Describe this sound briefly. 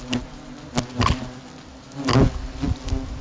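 European hornets buzzing close by in flight around their freshly disturbed nest, a steady low drone, with many sharp knocks and taps close to the microphone.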